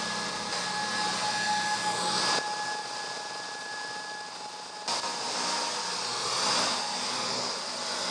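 Wind rushing over a bike-mounted action camera, with mountain bike tyres rolling on a dirt trail: a steady noise that swells and dips as the bike moves.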